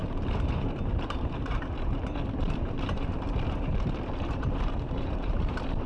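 Loud wind rumble on an action camera's microphone while moving, with frequent rattles and knocks from rough ground.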